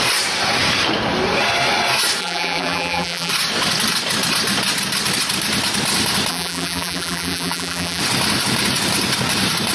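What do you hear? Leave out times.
A 27-litre, liquid-cooled 12-cylinder aero engine with its propeller, running on a test stand.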